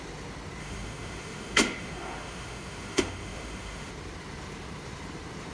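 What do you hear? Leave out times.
Rear brake drum of a Toyota Yaris being fitted over the brake shoes and seated on the wheel hub.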